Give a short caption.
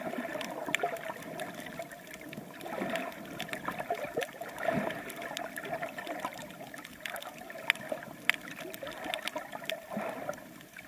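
Water sloshing and gurgling around a snorkeler swimming, heard through a camera held underwater, with many small clicks throughout.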